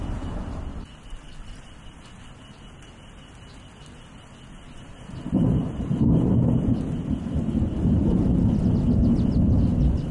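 Thunderstorm with rolling thunder: a rumble that dies down for a few seconds, then a loud clap about five seconds in that keeps rumbling, over light rain.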